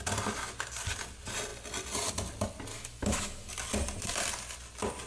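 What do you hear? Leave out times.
Metal spatula scraping and breaking off packed freezer frost.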